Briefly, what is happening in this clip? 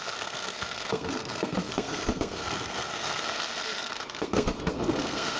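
A fireworks display: a continuous run of bangs and crackles from aerial shells and ground fountains.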